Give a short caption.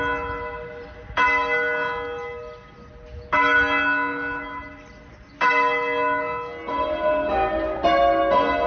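A ring of three church bells, tenor 6-0-6 in B, rung full-circle from ropes.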